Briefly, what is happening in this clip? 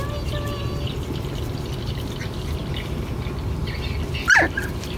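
Puppies.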